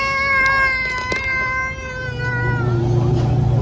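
A young child's voice: one long, high-pitched squeal held for nearly three seconds, sagging a little at the end, with a few light clicks over it. A low rumble comes in near the end.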